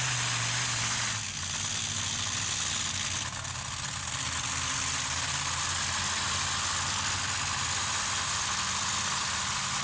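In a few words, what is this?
monster truck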